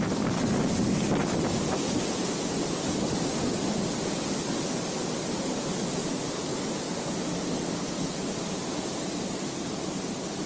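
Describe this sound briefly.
Waterfall pouring into the water with a steady rushing hiss.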